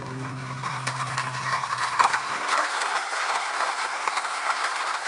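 Rain falling, a dense patter of drops that fades in while a held piano chord dies away; the chord ends about three seconds in.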